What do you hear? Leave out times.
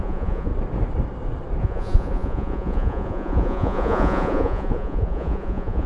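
Wind rushing and buffeting over the microphone with a Honda ADV 160 scooter's engine running underneath, while riding at a steady road speed.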